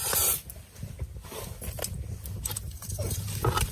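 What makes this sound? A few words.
campfire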